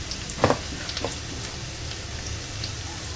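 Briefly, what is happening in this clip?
Sliced shallots sizzling as they deep-fry in oil in a frying pan, with a steady hiss.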